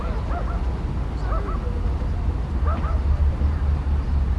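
Short animal calls in quick groups of two or three, coming three times, over a low steady rumble.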